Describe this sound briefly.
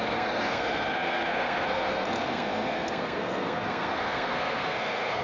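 Boeing 787-8 Dreamliner's GE GEnx-1B turbofan engines running at low taxi power.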